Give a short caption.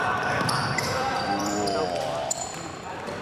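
Basketball game in an echoing sports hall: a ball bouncing on the hardwood court under players' voices calling out.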